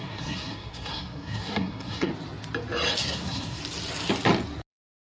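Metal spatula scraping and pressing on a lauki paratha on an iron tawa, spreading oil over it, with a few sharper clinks of metal on iron. The sound cuts off suddenly near the end.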